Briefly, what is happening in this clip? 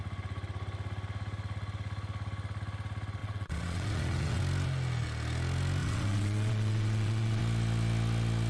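Honda Eterno scooter engine idling.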